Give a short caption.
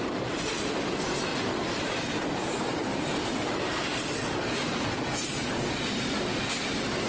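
Double-stack intermodal freight train passing close by at speed: a steady, loud rumble of steel wheels on rail with rapid repeated clicks as the wheels cross rail joints.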